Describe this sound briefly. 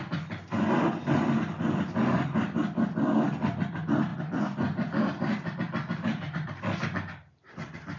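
A Labrador retriever and a German Shepherd puppy growling and panting as they play-tug a pillow, with their mouths working the pillow fabric.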